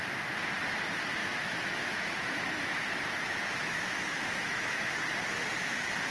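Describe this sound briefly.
Floodwater pouring over a weir and churning white at its foot: a loud, steady rush of water.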